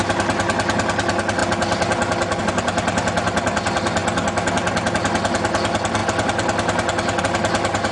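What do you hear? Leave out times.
Lanz Bulldog's single-cylinder two-stroke hot-bulb engine running steadily under load with a loud, rapid, even beat, driving a threshing machine by flat belt from its pulley.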